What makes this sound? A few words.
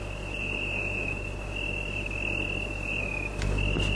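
crickets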